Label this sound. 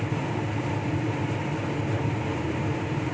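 fan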